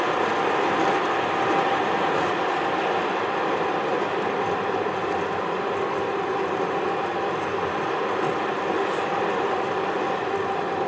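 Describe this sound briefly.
Steady road and engine noise of a car cruising on asphalt, heard from inside the cabin: an even rumble of tyres and engine with a faint steady hum, unchanging throughout.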